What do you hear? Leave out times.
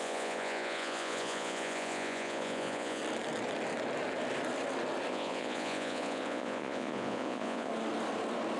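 A pack of street stock race cars running at racing speed, their engines rising and falling in pitch as they come past and go away.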